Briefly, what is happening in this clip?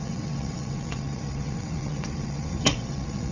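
Steady low electrical hum with a handful of sharp, light clicks and taps from a soldering iron and small parts being handled on a workbench.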